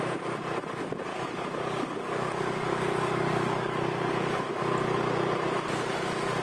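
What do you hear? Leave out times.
A motor vehicle's engine runs with a steady hum at constant speed, with rushing road and wind noise.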